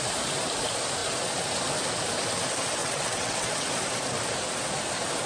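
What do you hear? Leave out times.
Forest stream and small waterfall rushing steadily.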